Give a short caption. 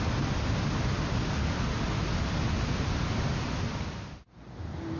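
Steady rushing of a jungle waterfall just below the campsite, a dense even noise.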